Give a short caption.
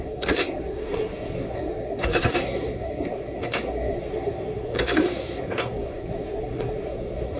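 Keys on a reproduction MCM/70 computer keyboard being pressed one at a time: about a dozen separate clicks at uneven intervals, some in quick pairs, with pauses between. A faint steady hum lies underneath.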